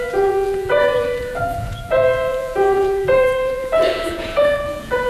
refrath, waldorfschule, aula, vorspiel - refrath, waldorfschule, aula, vorspiel 02
alljährliches klavier vorspiel der Klavierschüler in der schulaula.hier: die weihnachtslieder auswahl
soundmap nrw - weihnachts special - der ganz normale wahnsinn
social ambiences/ listen to the people - in & outdoor nearfield recordings